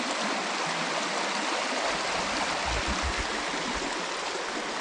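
Shallow forest stream running over rocks: a steady rush of water, dropping away just before the end.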